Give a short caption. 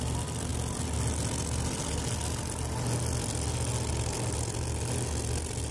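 Pro Mod drag cars' big V8 engines idling steadily in the staging lanes.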